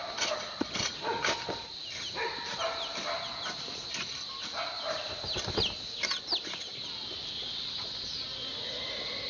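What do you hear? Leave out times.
Insects trilling steadily at a high pitch.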